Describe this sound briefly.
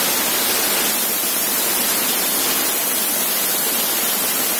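4000 W laser cutting machine cutting 10 mm stainless steel.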